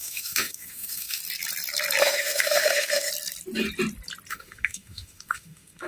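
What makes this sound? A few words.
pouring water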